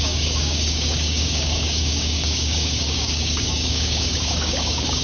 Ln., Zhongzheng Rd., Tamsui Dist. - On the river bank
On the river bank, Acoustic wave water, Cicadas cry, There are boats on the river
Zoom H2n MS+XY